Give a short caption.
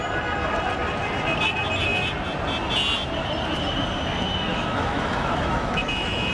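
Busy street noise: many voices, traffic running, and car horns sounding in short repeated toots.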